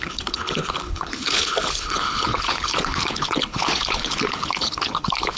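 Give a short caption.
A miniature schnauzer chewing something crunchy: a stream of irregular crunches and clicks.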